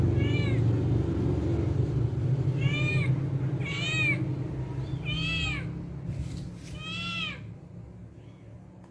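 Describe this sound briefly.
Newborn kitten mewing.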